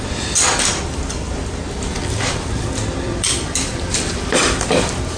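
Metal fork tines scraping and clicking on a cutting board as smoked pork is pulled apart. One stroke comes about half a second in, then a quiet stretch, then several quick scrapes in the last two seconds.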